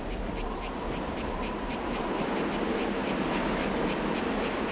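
Cricket chirping in a steady, even rhythm, about five short high chirps a second, over a low background rumble.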